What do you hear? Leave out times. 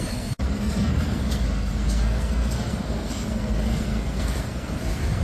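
Low, rumbling outdoor background noise that rises and falls, with no speech.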